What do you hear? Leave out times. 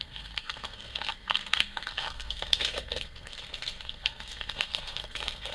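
Foil Pokémon booster pack wrapper crinkling and crackling in the hands as it is opened, a run of uneven crisp rustles.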